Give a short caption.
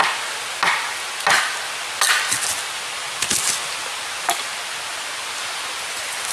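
Wooden baton striking the back of a hatchet driven into a short log to split it into staves.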